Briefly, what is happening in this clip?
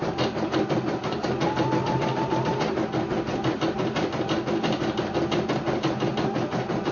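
CNY E900 computerized embroidery machine stitching a design, with a fast, steady needle clatter.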